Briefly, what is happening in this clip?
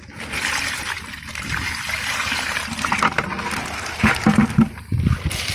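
Water sloshing, splashing and being poured off as squid are handled in a plastic bag over a plastic bucket, with the bag crinkling and rustling and small irregular clicks throughout.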